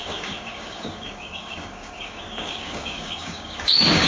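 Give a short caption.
Domestic chicks peeping continuously in a dense chorus of short high chirps.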